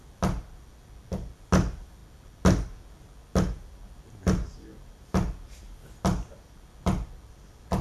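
A man clapping his hands in a steady beat, about one clap a second, keeping time for a rhythm exercise.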